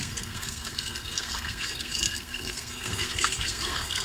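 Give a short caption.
Water pouring from a plastic bottle into a car's coolant expansion tank, a steady trickling and splashing into the filler neck. The tank is being topped up after the engine overheated and boiled its coolant out.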